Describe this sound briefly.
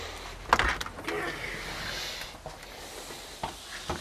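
A front door being handled.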